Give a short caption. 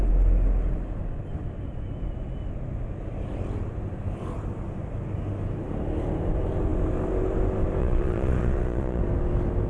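Scooter engine pulling steadily as the bike speeds up in traffic.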